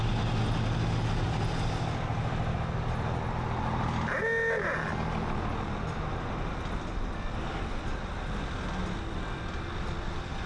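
Vintage car's engine running and road and wind noise while driving, with one short horn honk about four seconds in that rises and falls in pitch.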